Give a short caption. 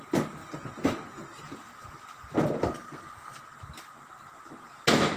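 Plastic and sheet-metal knocks and clatter from a Carrier window-type air conditioner's chassis and casing being handled and fitted together.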